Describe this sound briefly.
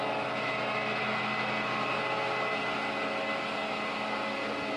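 Smeal aerial ladder fire truck's engine and hydraulics running steadily as the aerial ladder is raised and moved.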